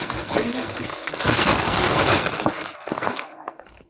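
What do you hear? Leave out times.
Close-miked crunching and chewing of crispy deep-fried catfish (lele krispy), the hard battered crust cracking with each bite and chew.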